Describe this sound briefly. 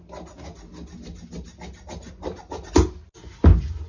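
Large tailor's scissors snipping through blouse fabric on a cutting table, a run of short sharp clicks.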